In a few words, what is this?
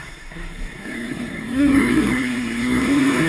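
motorcycle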